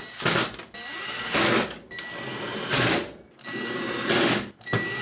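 Cordless drill-driver driving screws into a VCR chassis: its motor whines in several short runs, broken by about five louder, brief bursts of noise.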